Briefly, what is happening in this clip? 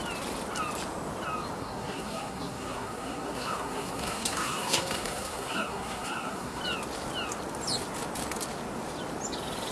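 A flock of house sparrows at a seed feeder: scattered chirps and wing flutters as birds fly on and off, over a steady low background hum.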